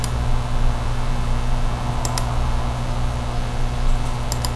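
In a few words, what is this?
computer mouse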